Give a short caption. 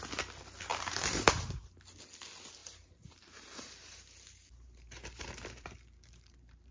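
Plastic shrink wrap being slit with a knife and torn and peeled off a vinyl LP jacket.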